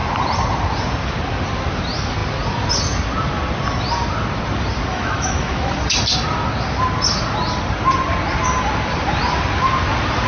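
Birds chirping over and over in the background with steady outdoor hiss, and two sharp clicks in quick succession a little past halfway.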